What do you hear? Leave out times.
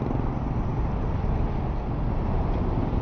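Motorcycle under way in traffic: the engine runs steadily under a dense rush of wind and road noise.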